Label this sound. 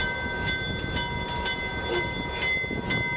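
locomotive bell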